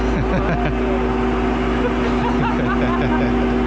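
Tanker truck's engine running at a raised idle to drive its trailer product pump during unloading: a steady drone with a constant hum. Voices talk over it.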